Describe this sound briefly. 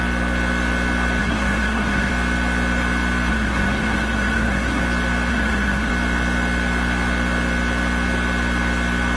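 Steady electrical hum with a thin high whine over it, from running aquarium equipment.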